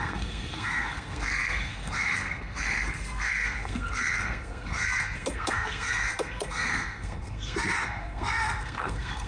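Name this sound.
crow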